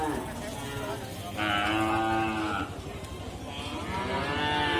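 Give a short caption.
Young cattle mooing: three long calls, each rising and falling in pitch.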